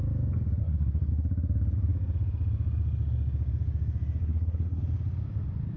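Motor scooter being ridden through traffic, its engine giving a steady low rumble.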